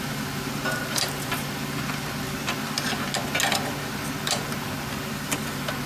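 Scattered light clicks and taps of a wrench and metal fittings being handled at a lawn tractor's carburetor, heard over a steady low hum.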